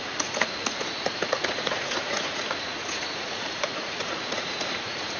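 A spoon stirring batter in a metal mixing bowl, with light, irregular clicks and scrapes as it knocks against the bowl.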